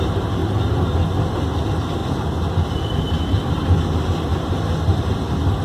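Heavy diesel engines of a wheel loader and tipper trucks running with a steady low rumble while the loader drives and turns.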